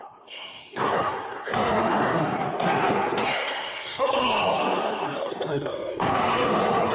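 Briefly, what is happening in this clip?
Badminton rackets striking a shuttlecock in a fast doubles rally.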